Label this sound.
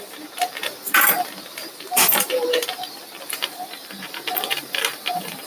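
beeping device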